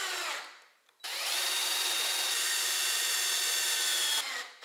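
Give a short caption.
Cordless drill boring pilot holes into hardwood pallet boards.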